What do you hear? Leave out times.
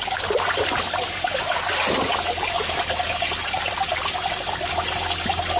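Water trickling steadily.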